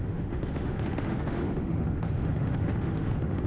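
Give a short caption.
Space Shuttle launch noise during ascent, from the solid rocket boosters and three main engines burning.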